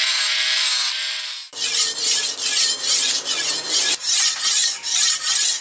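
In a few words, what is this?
angle grinder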